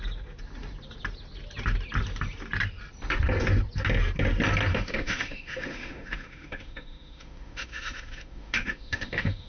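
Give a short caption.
Small metal parts of a rusty steel lamp clicking, clinking and scraping as it is taken apart with a screwdriver and pliers.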